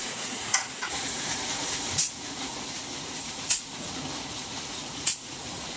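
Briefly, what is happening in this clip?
Dry straw rustling and swishing as it is tossed and spread with a long bamboo pole, over a steady hiss.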